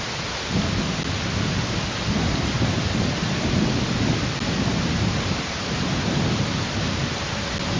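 Wind buffeting an outdoor microphone: a steady hiss with low, irregular rumbling gusts.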